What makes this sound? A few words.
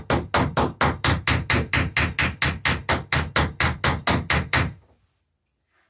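hammer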